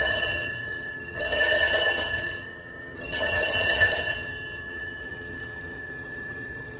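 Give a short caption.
Altar bells rung in three shakes while the chalice is elevated at the consecration, marking that moment of the Mass.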